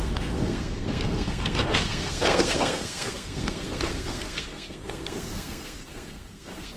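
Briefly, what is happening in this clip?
Wind buffeting an action camera's microphone, together with a snowboard running through deep powder snow.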